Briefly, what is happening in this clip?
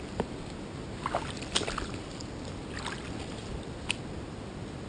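Footsteps through shallow water and wet grass on a flooded trail.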